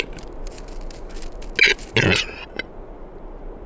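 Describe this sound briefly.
Male western capercaillie (wood grouse) displaying close by.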